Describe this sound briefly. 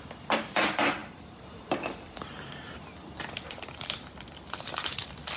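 Crinkling plastic wrapper of a 2020 Topps Holiday baseball card pack being handled and torn open by hand.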